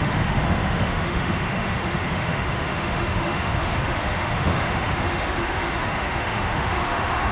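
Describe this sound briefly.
Boeing 747-400 airliner taxiing.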